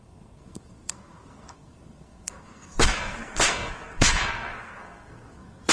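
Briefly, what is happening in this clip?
Firecrackers going off in sand: a few faint pops.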